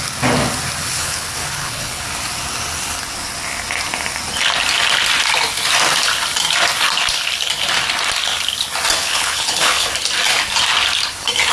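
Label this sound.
stir-frying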